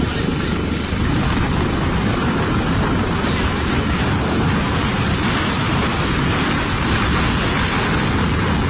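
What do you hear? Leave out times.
Helicopter rotor and engine noise heard from aboard, loud and steady, with a thin high whine over it.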